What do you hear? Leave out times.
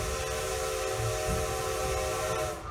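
Steam whistle of Great Western Railway No. 90.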